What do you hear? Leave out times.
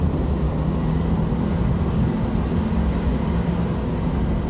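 Steady low rumble of a running engine, its pitch shifting up and down now and then.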